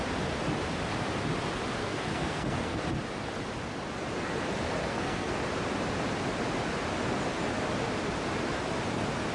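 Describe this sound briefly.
Large waterfall plunging into a rocky gorge.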